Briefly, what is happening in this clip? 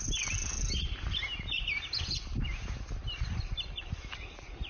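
Songbirds chirping and calling, many short calls overlapping.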